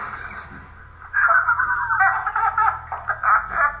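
Film trailer soundtrack playing from computer speakers and picked up faintly by the room microphone, thin and tinny with only the midrange coming through; it grows louder about a second in.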